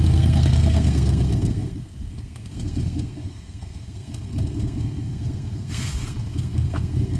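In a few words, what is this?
truck engine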